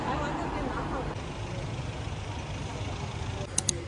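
City street traffic: cars passing at low speed, with indistinct voices in the first second or so. Two sharp clicks come close together near the end.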